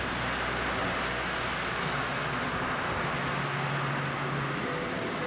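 CNC lathe running with flood coolant spraying inside its closed enclosure: a loud, steady hiss.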